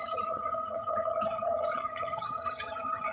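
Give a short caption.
Water pouring from above into a tub of water, bubbling and splashing.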